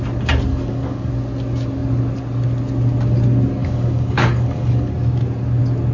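Cables and their plugs being handled inside an open vending machine: three sharp clicks or knocks, the loudest about halfway through, over a steady low hum.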